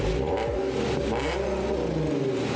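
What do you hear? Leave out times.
Infiniti Q50's 3.7-litre VQ37 V6 running through an ARK Grip cat-back exhaust with stock cats, revved in blips.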